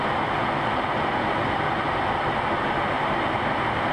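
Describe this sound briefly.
Steady cockpit noise of a fighter jet in flight: a constant rush of engine and airflow with a faint, slightly wavering whine running through it.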